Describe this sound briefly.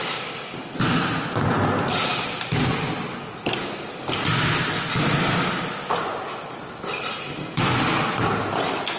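Basketballs bouncing on a hardwood gym floor and striking the rim and backboard.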